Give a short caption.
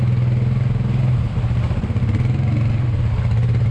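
ATV engine running with a steady drone.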